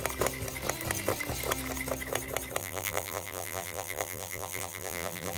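Whisk beating a thick white mixture in a ceramic bowl: quick, even scraping and clinking strokes against the bowl, about five or six a second.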